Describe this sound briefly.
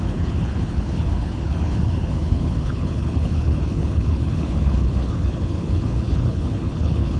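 Steady low rumble of motor vehicles, with no speech.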